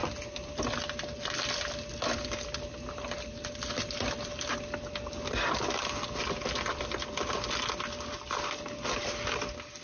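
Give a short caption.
Plastic packaging being torn open and crinkled by hand: irregular rustles and crackles with a few louder snaps.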